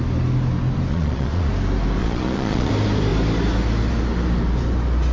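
Low rumble of a motor vehicle engine running close by, growing slightly louder about halfway through.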